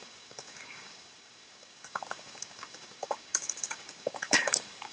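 Computer keyboard being typed on: faint, irregular key clicks, starting about two seconds in and a little louder near the end.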